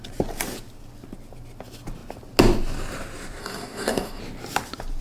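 Chris Reeve Umnumzaan folding knife slicing through packing tape along a cardboard box seam, with crinkling and scraping of the tape and cardboard. A sharp knock about two seconds in, with a few lighter clicks after it.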